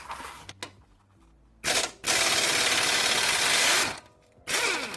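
Cordless impact wrench hammering on a stubborn bumper mounting bolt in three bursts: a short one about two seconds in, a long one of nearly two seconds, and a short one near the end.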